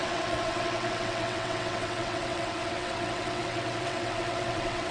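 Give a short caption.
Four Delta AFB1212SH 120 mm fans running at high speed through a water-cooling radiator: a steady rush of air with a steady whine.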